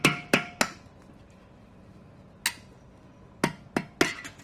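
Hammer striking a flathead screwdriver to drive the old main seal out of a ZF S5-42 transmission case. Four quick taps at the start, one on its own in the middle, and three more near the end. The first taps leave a short ringing tone.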